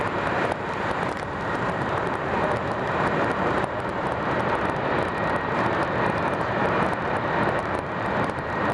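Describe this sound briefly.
Italo ETR 575 (Alstom AGV) high-speed train heard from inside the passenger car while running at high speed.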